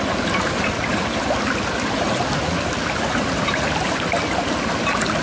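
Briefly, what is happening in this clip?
Shallow rocky stream trickling and gurgling steadily. A few short clicks and small splashes sound over it.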